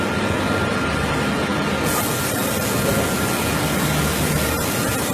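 Steady machinery noise in a forge shop, with a forklift's engine running at a low hum; no hammer blows stand out.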